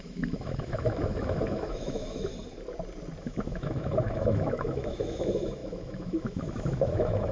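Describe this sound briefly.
A diver's breathing heard underwater through the camera housing.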